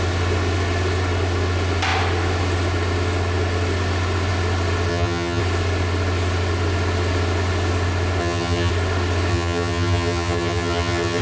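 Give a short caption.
A crane's diesel engine running steadily with a deep drone. Sharp knocks cut through it.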